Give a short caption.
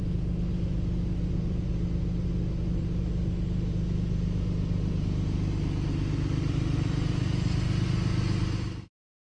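6.7-litre Cummins turbo-diesel in a Dodge Ram 2500 idling steadily through a 4-inch exhaust: an even, low engine drone.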